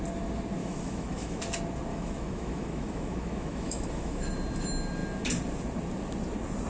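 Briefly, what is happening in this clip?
Hankyu limited express train running, heard from inside the car: a steady rumble with a few sharp clicks and some faint brief high tones.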